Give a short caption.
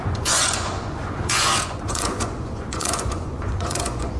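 Hand ratchet wrench worked back and forth to run down a bolt on the front suspension, with a burst of pawl clicking on each swing.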